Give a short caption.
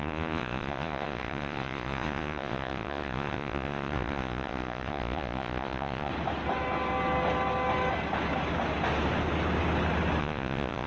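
Heavy diesel engines of a Cat 972H wheel loader and a HOWO 8x4 dump truck working as crushed granite is loaded, a steady deep rumble.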